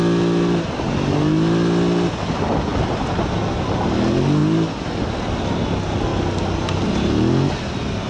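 Off-road vehicle's engine revving up again and again as the throttle is opened: about five rising sweeps in pitch, each ending abruptly after a second or so, over a steady rush of wind and tyre noise on a dirt trail.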